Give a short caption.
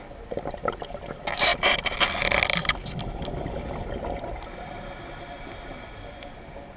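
Scuba regulator breathing heard underwater.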